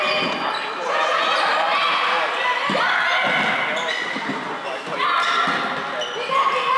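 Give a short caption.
Indoor floorball play in a large sports hall: players calling and shouting across the court, mixed with the knocks and squeaks of play on the court floor.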